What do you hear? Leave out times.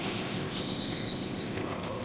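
Hot oil sizzling in an unniyappam pan as batter-coated jackfruit balls are lowered into it, with scattered small clicks.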